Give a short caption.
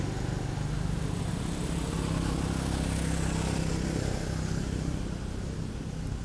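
A motor vehicle's engine passing by.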